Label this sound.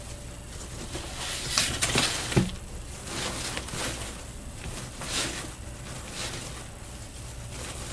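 ribbon rustling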